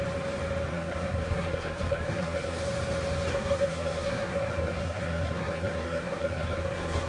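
Steady hum of kitchen machinery: one constant mid-pitched tone over a low rumble. A knife slicing seared beef on a plastic cutting board can be faintly heard near the end.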